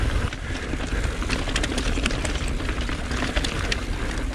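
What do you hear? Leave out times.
Mountain bike ridden fast down a rough enduro trail: a constant deep rumble of wind on an action camera's microphone, with the rattle of the bike and tyres over dirt and rocks, broken by many short knocks.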